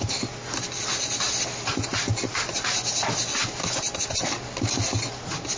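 Foam finger dauber rubbing ink onto a die-cut paper frame on a sheet of paper: a run of short, irregular scratchy strokes.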